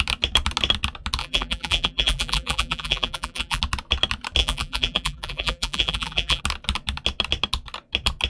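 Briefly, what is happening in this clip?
Continuous fast typing on a stock Royal Kludge RK61 mechanical keyboard with RK Red linear switches and OEM-profile double-shot ABS keycaps: a dense, unbroken stream of key strikes.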